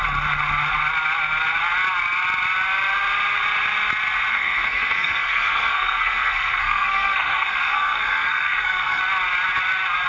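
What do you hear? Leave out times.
Rotax Max 125cc two-stroke kart engine heard onboard at race pace, its pitch rising on the straights and falling back as it comes off the throttle for corners.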